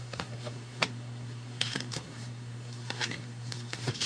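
Soft rustling and light clicks of paper being handled, as of a book's pages being turned, over a steady low electrical hum.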